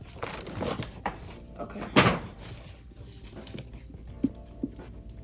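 Paper shopping bag rustling and crinkling as a boxed laptop is pulled out of it, with one louder rustle about two seconds in.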